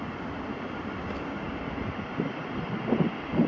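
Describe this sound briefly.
Distant jet airliner engines running with a steady drone.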